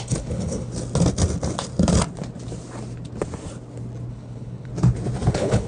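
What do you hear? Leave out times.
Buck 119 fixed-blade knife slitting and tearing the packing tape on a cardboard box: irregular rips, scrapes and knocks of blade, tape and cardboard.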